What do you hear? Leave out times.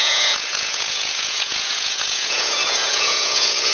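Vintage tractor engines running with a rapid, rattling clatter.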